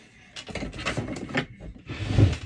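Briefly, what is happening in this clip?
Rummaging and handling noises: scattered clicks, knocks and short rustles as objects are moved about.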